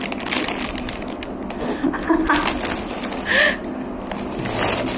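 Clear plastic bag crinkling and rustling as it is handled, in irregular crackles.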